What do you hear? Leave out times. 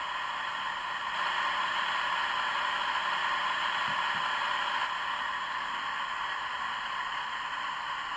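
Loksound 5 Micro DCC sound decoder in an N gauge Class 68 model playing a Class 68 diesel engine sound through its small speaker.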